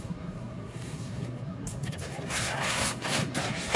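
Styrofoam panel rubbing and scraping against the styrofoam cooler lining inside a plastic tote as it is pushed into place, a run of short, irregular scrapes starting about halfway through.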